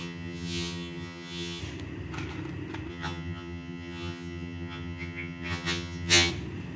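Small clicks and taps of a marker pen and a plastic reagent-strip tray being handled during labelling, over a steady low hum. A sharper click comes about six seconds in.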